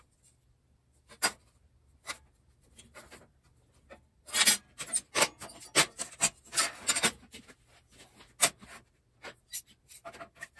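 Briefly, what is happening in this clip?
Thin sheet steel being handled and bent on a steel welding table: scattered scrapes, clinks and taps of metal on metal.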